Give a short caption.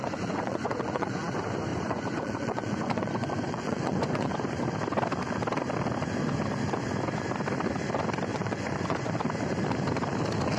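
Steady wind rush on the microphone of a moving motorcycle, with the motorcycle's engine running beneath it.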